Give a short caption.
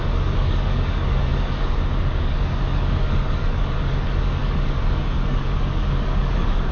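MaxxForce DT inline-six diesel of a 2010 IC FE school bus running steadily under way, with road noise.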